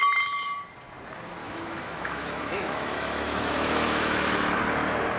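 A short steady horn toot, then a motor vehicle passing on the street. Its noise swells to a peak about three and a half seconds in and fades away.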